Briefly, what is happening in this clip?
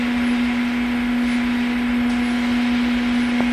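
Steady electrical hum from a hot-wire foam cutter running at about 4 A while its heated steel wire cuts through expanded polystyrene. It is a single held tone with fainter overtones above it.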